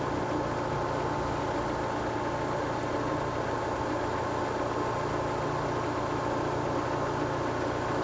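Car engine idling steadily, heard close up from the open engine bay.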